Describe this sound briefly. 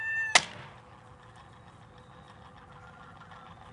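A rooster crowing.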